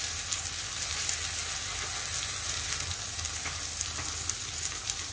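Egg curry in tomato-onion masala sizzling gently in a frying pan over a low flame: a faint, steady hiss with light crackles.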